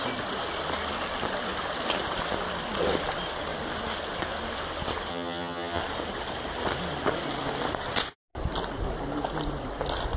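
Shallow snowmelt stream running over gravel, a steady rushing hiss. Near the end two sharp clicks and a brief dropout break it off, and a low rumble follows.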